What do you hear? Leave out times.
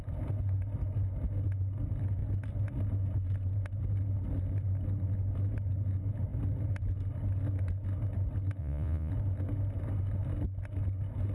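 Steady low rumble of a moving bicycle on a concrete sidewalk, heard through a seat-post-mounted GoPro Hero 2 in its housing, mixed with wind noise and constant small rattling knocks from the ride.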